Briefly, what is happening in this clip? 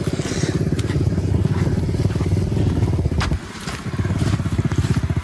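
Motorcycle engine running under way with a fast, even pulsing beat.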